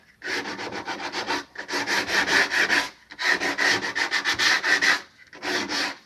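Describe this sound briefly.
Hand sanding with a small piece of sandpaper: quick back-and-forth strokes along the edge of a freshly glued wood patch strip, taking off the excess at its top edge.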